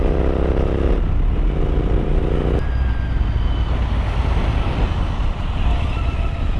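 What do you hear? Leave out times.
Royal Enfield Interceptor 650 parallel-twin motorcycle engine under way.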